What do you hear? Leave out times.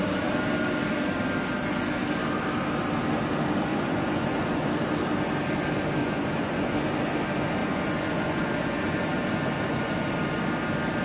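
16K20F3 CNC lathe running with its spindle and chuck turning: a steady mechanical hum with an even whine over it.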